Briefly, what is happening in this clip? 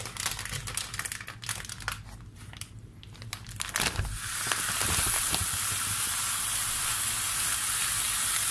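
A few scattered knocks and rustles.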